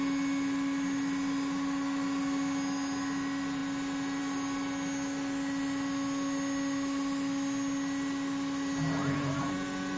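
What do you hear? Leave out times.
CNC router running with nothing being cut.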